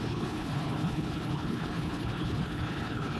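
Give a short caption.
JCB 3DX backhoe loader's diesel engine running steadily while the backhoe arm digs, with two brief sharp knocks.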